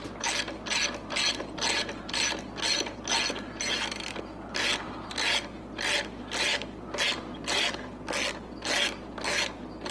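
Hand socket ratchet clicking in steady strokes, about two to three a second, as it backs out a bolt that has come loose; the clicking stops about nine and a half seconds in.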